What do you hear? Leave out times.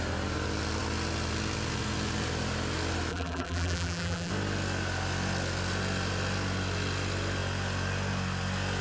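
Can-Am 1000 ATV's V-twin engine running steadily under way, its pitch shifting up and down a few times as the throttle changes.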